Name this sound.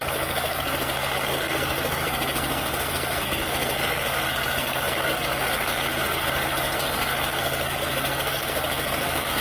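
aircraft engine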